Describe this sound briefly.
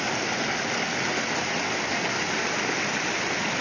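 Mountain creek rushing steadily over rocks and a small cascade.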